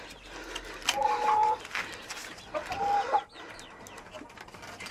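Chickens calling inside the coop: two drawn-out calls, about a second in and about three seconds in, with a few light knocks from the wooden coop door being handled.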